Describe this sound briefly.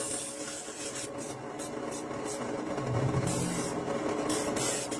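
Abrasive chop saw running with a steady motor hum, its cut-off wheel grinding into metal pipe in a series of rasping hisses.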